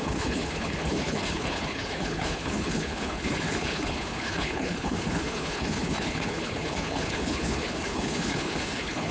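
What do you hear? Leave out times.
A long train rolling past, its wheels clicking over the rail joints in a continuous clatter over a steady rumble.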